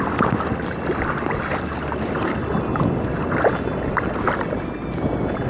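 Shallow seawater sloshing around wading legs, with a few small splashes, and wind buffeting the microphone.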